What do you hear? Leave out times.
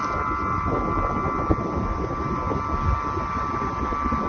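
Aeolian wind harp, its wind-driven strings sounding over a drum resonator: a steady cluster of held high tones, with a fainter higher one.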